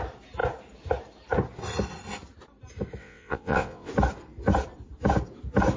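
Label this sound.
knife chopping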